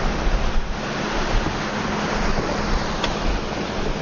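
Choppy shallow sea water surging and washing at the shoreline, with wind buffeting the microphone in irregular low gusts.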